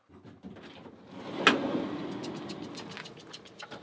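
A van's sliding door being opened: a sharp latch click about one and a half seconds in, then a rolling rush that fades as the door slides along its track.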